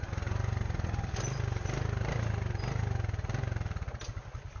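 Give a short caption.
Steady low rumble of handling noise on the moving camera's microphone.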